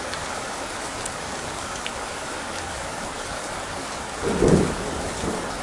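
Rain falling steadily on trees and ground, with a short, loud low rumble of thunder about four and a half seconds in.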